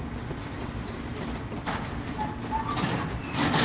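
Street ambience: a steady low rumble of traffic, with a few faint short chirps about two-thirds of the way through and a passing vehicle swelling in near the end.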